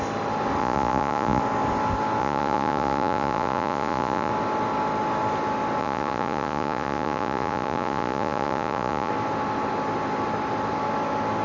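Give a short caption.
Steady mechanical hum of an LCD screen separator machine running, with several fixed tones.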